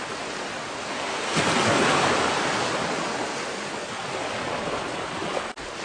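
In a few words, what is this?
ocean waves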